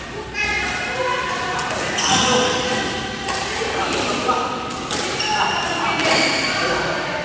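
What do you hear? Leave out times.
Badminton rally in a reverberant hall.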